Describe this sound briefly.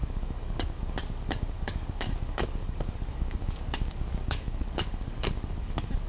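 Sharp metallic clicks of a metal hand tool working at a wooden stick: a quick run of strokes, a short pause.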